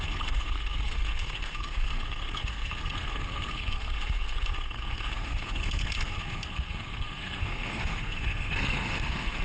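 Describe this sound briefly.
A mountain bike descending a dirt singletrack: steady wind buffeting on the camera's microphone and rumble from the tyres and frame over the dirt. A few sharp knocks and rattles from the bike come over bumps.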